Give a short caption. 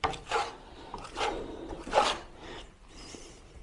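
A wide plastering spatula scraping and spreading a wet, sloppy skim coat of plaster on a wall and scooping it from the bucket.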